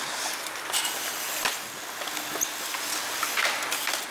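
Skateboard wheels rolling on a concrete skatepark surface. There is a sharp clack from the board about one and a half seconds in, and a clatter of several more clacks near the end.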